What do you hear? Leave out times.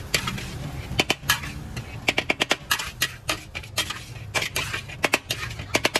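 A long metal spatula scraping and striking a large metal wok in quick runs of clanks while stir-frying food, over a steady low rumble.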